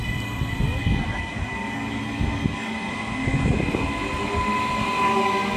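Queensland Rail NGR electric multiple unit pulling out of the station, its carriages rolling past close by with a rumble and the whine of its electric traction equipment. Several tones climb in pitch as it picks up speed, and the wheels knock over the rail joints.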